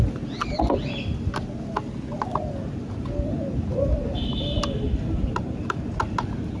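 Scattered light clicks and taps of a plastic toy car body being handled, with a bird cooing in the background.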